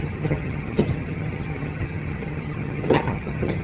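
Light knocks and clicks of a tarot card deck being handled, a few short ones scattered through, over a steady low room hum.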